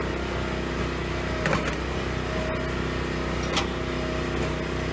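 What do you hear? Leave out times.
Firewood processor's engine running steadily.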